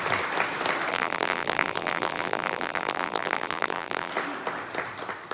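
Congregation applauding: many hands clapping together, dying away near the end.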